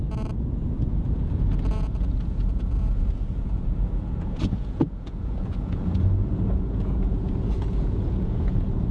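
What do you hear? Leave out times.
Car driving, heard from inside the cabin: a steady engine and road rumble.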